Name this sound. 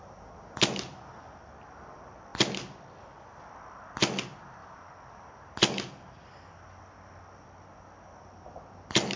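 air pistol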